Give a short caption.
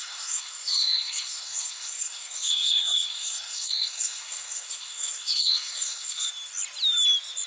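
Insects chirring in a high, steady, evenly pulsing chorus.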